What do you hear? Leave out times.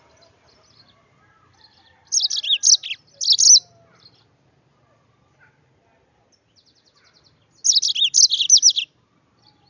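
Yellow-fronted canary (Mozambique canary) singing.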